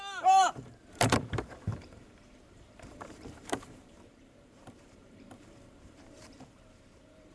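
A wooden door being swung on its hinges: two short squeaks, then a quick run of heavy knocks and bangs, with one more bang about three and a half seconds in.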